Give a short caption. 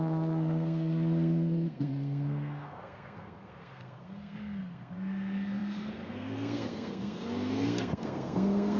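Historic rally car on a gravel stage, its engine revving hard as it approaches.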